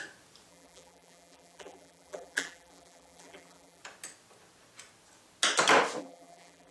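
Light clicks and taps of a hex driver on the metal lock collars of a Moxon vise as they are loosened, then a short, louder scrape about five and a half seconds in as the wooden jaw is handled.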